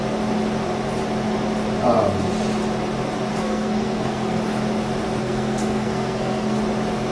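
Steady room hum with several fixed tones, the sound of a fan or ventilation system, with two brief soft sounds about two seconds in and near the end.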